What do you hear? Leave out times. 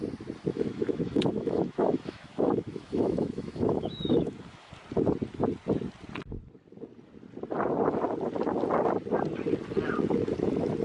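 Wind buffeting the microphone in uneven gusts that come and go.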